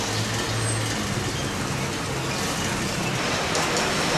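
Steady road traffic noise, an even rushing haze with a low engine hum in the first second or so.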